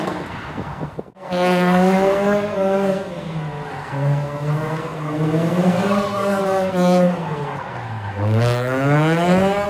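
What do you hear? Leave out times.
A drift car's engine revving hard.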